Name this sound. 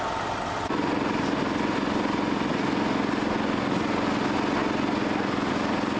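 motor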